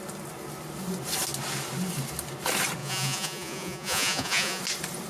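Icy slime being squeezed and kneaded by hand, giving soft crackly squishing sounds a few times, with one sharp pop near the end.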